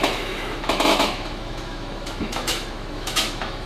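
A back-pressure cable-and-pulley lifting machine loaded with weights gives a few faint, scattered clinks and knocks while a heavy lift is pulled and held.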